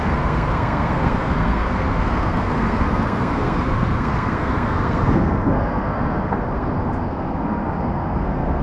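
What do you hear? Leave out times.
Urban street traffic: cars and vans passing through an intersection, with engine rumble and tyre noise.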